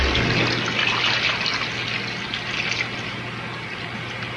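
Home-canned chicken stock poured from a quart glass jar into a slow cooker's ceramic crock over chopped vegetables: a faint, steady pouring that grows fainter toward the end.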